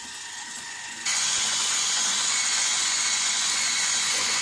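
Electric hand mixer whisking eggs and sugar in a bowl, its motor and beaters running steadily. It suddenly gets louder about one and a half seconds in and eases slightly near the end.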